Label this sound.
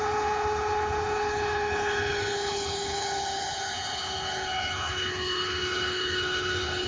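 router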